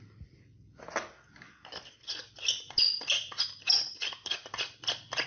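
LED bulbs being screwed by hand into plastic screw-type lamp holders: a quick run of short scraping clicks from the threads turning, about three or four a second, loudest in the middle.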